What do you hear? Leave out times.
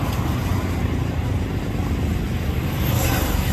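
Steady outdoor urban background noise, mostly a low rumble.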